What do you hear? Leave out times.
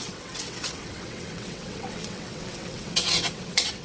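Chicken and carrot stew simmering and sizzling in a wok, a steady crackle of small pops from the bubbling broth. A metal ladle stirs through it.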